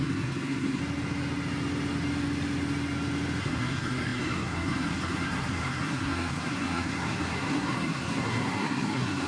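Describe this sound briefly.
Diesel engine of heavy road-building machinery running steadily.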